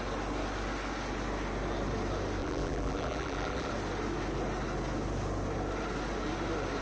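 Borewell drilling rig running steadily at full load, a loud even engine and compressor noise with a low hum, as compressed air blows muddy water up out of the borehole around the casing.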